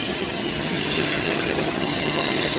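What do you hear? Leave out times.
Freight cars of a manifest train rolling past close by: a steady rumble and clatter of steel wheels on the rails, with faint high squeal tones from the wheels.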